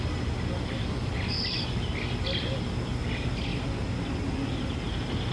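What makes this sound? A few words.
insect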